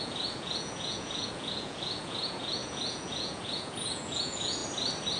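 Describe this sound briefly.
Rainforest insects calling in chorus.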